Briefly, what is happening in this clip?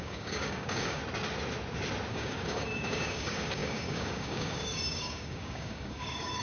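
Freight train of autorack cars rolling past: a steady rumble of steel wheels on rail with scattered clacks.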